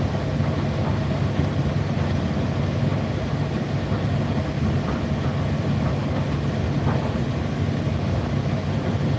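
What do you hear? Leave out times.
An Indesit IDC8T3 8 kg condenser tumble dryer running mid-cycle: a steady, even hum from its motor as the drum turns.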